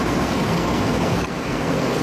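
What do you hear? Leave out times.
Steady hum and hiss of indoor room noise.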